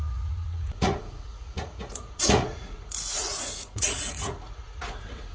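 Plastic zip ties being handled and threaded around a fishing rod and blowgun tube, with scattered clicks and knocks and two short zipping rasps about three and four seconds in as a tie is pulled through its ratchet head.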